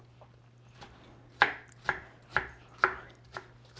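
Kitchen knife dicing radishes on a cutting board: a run of sharp knocks about two a second, starting about one and a half seconds in.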